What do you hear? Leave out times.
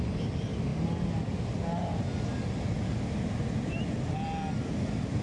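Fast-flowing mountain stream rushing loudly and steadily, with a few brief faint calls above it.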